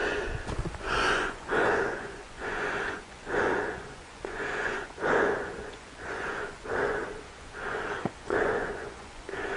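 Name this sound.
footsteps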